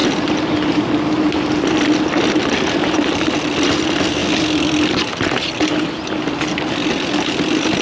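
Mountain bike rolling along a dirt trail: a steady buzz from the bike as it runs, with scattered knocks and rattles from bumps. There is a brief break in the buzz about four and a half seconds in.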